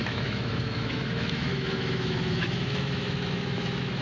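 Tractor engine running steadily under load while its front bulldozer blade pushes through a pile of earth and stones.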